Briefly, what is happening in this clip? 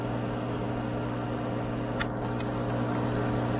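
Steady low electric hum of an aquarium's hang-on-back filter motor over a faint hiss.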